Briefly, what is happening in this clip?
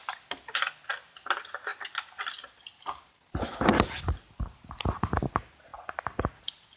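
Hot Wheels blister pack being cracked and torn open by hand.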